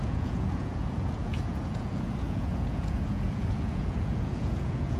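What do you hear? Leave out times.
City street ambience: a steady low rumble of road traffic, with a few faint clicks.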